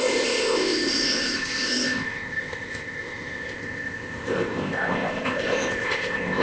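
Wingsland S6 pocket drone's propeller motors winding down in the hand, a whine falling in pitch that stops about one and a half seconds in as the drone lands. A steady high thin tone carries on after it.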